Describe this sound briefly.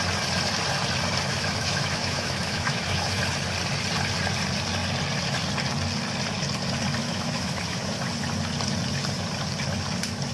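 Pandan-leaf-wrapped chicken parcels sizzling steadily as they deep-fry in a small saucepan of hot oil, over a low steady hum.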